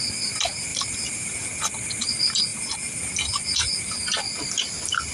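Night crickets chirping in a steady high chorus, with scattered short clicks of food being handled and chewed.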